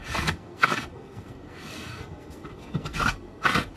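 Cardstock pull tab sliding in and out of a handmade flip card: paper rubbing on paper in about six short, scratchy swishes, one of them softer and longer near the middle.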